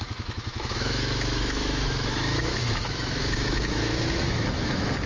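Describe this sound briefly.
Motorcycle engine idling.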